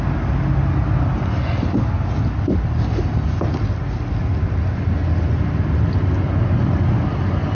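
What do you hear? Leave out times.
A low steady background hum.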